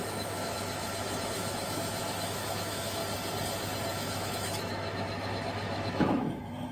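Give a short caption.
Metal lathe running with a steady hum while its cutting tool faces the muzzle of a Snider-Enfield rifle barrel flat.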